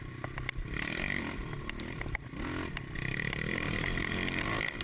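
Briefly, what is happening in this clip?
Pit bike's small four-stroke single-cylinder engine revving up and falling back again and again as it is ridden over a bumpy dirt trail, with rattles and knocks from the bike over the bumps.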